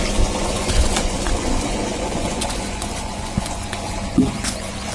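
Knives cutting into and scooping out watermelon flesh: faint scattered scraping and ticks, with one dull thump about four seconds in.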